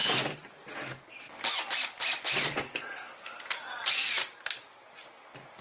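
Cordless drill boring holes through the plastic lid of an ammo box, run in short trigger bursts. The motor revs briefly near the start, pulses several times in quick succession around one and a half to two and a half seconds in, and runs again about three and a half seconds in.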